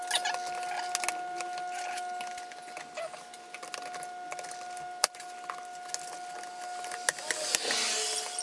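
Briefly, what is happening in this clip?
Clicks, snaps and rattles of the plastic clips and grille panels of a Jeep JL's removed front grill being pried and handled.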